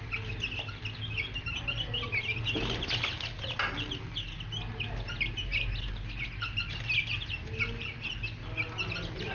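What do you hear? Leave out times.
A flock of chickens clucking and chirping continuously over a low steady hum, with a few louder rustling flurries.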